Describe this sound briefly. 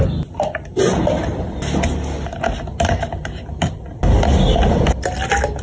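Drink-making sounds.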